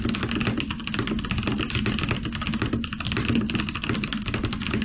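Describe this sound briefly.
Steady fast typing on a Cooler Master MasterKeys Pro S RGB tenkeyless mechanical keyboard, its key switches and stabilizers lubed.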